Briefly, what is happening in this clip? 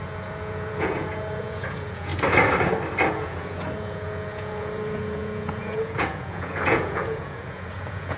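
Caterpillar excavator's engine running under load, with a steady hydraulic whine that comes and goes as its bucket pushes against a large honey locust tree.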